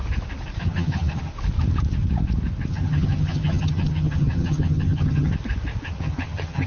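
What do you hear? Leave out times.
French bulldog puppies playing.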